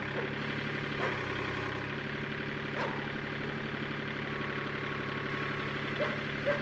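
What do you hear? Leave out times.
Compact tractor engine idling steadily.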